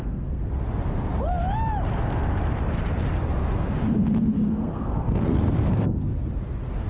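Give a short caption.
Loud, steady wind rushing over the camera's microphone as a speed-flying wing flies fast close to a cliff.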